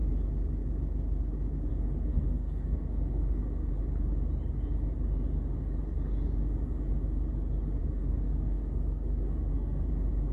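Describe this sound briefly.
Rear-loader garbage truck's diesel engine running steadily with a low, even rumble while the truck lifts a dumpster at the hopper, with a few faint clicks and squeaks.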